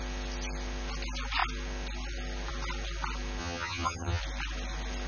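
Steady electrical mains hum, a low buzz on the recording, with a few faint, brief sounds on top.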